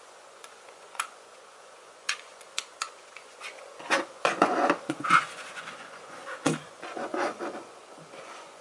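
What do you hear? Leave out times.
Handling of a Logitech Pebble M350 mouse and K380 keyboard on a wooden desk.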